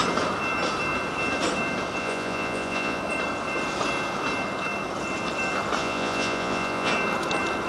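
Freight train cars rolling past: the steady rumble of steel wheels on rail with occasional clacks over the joints, a sharp clank right at the start, and a thin, steady high-pitched wheel squeal that sets in just after it and holds throughout.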